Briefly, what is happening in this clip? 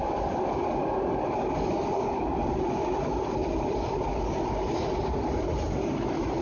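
Metro railcar running, heard from inside the car: a steady, dense rumble.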